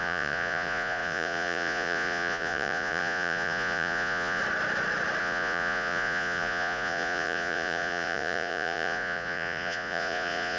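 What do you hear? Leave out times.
Go-kart engine running at speed, heard close up from on board, its revs rising and falling again and again as the kart is driven through the corners.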